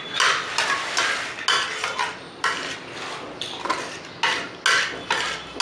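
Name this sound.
stirring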